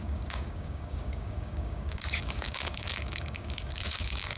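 Foil trading-card booster pack being crinkled and torn open by hand: a single crackle about half a second in, then a run of sharp crinkling rips from about two seconds in.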